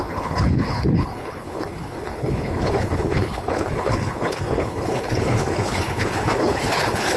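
Wind buffeting a phone's microphone outdoors: two heavy low gusts about half a second in, then a steady rough rumble.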